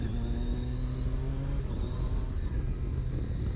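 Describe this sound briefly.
Triumph Daytona 675's inline three-cylinder engine under way, heard from the rider's seat, its pitch slowly rising and falling with the throttle over a steady, heavy rush of wind.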